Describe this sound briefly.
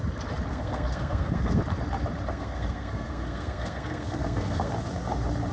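2015 Takeuchi TB269 midi excavator's diesel engine running steadily while its hydraulics swing the machine and work the boom and bucket.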